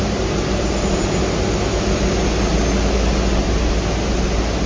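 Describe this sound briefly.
Inside a Gillig trolley-replica hybrid bus under way: a steady drivetrain and road rumble.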